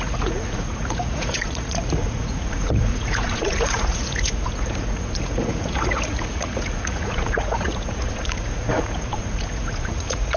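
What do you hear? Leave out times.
A plastic sit-on-top kayak being paddled on calm water: soft paddle strokes, splashes and drips.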